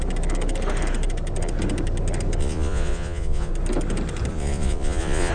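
Large conventional saltwater fishing reel clicking rapidly and steadily as its handle is cranked, over a steady low rumble.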